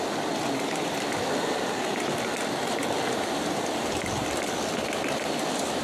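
1/29-scale Aristo-Craft G-scale model train, led by E9 diesel units, running on its track: a steady rolling rumble with scattered light clicks that come more often in the second half.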